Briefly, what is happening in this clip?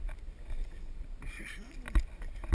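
Low wind rumble on a car-mounted camera's microphone.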